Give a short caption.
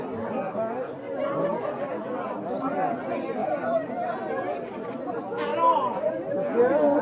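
Indistinct chatter of many people talking at once, a steady background of overlapping voices with no single clear speaker.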